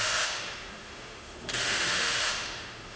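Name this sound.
camera shutter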